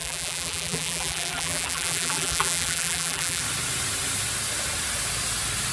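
Pad thai rice noodles sizzling and steaming in liquid on a large flat round pan, stirred with metal spatulas: a steady hiss over a low rumble, with two short clicks of spatula on pan.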